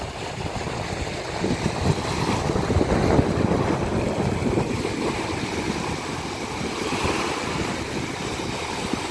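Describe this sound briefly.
Small sea waves breaking and washing onto a sandy beach.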